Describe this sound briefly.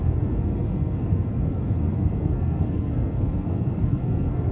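Steady cabin drone of an Airbus A320-family jet airliner in flight: engine and airflow noise heard from a window seat, a dense low rumble with faint steady whine tones above it.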